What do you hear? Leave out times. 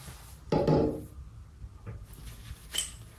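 Cloth rubbing and wiping a chrome basin tap and ceramic sink, with a series of soft knocks and clicks as the tap and basin are handled.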